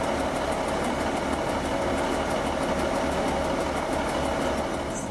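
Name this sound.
train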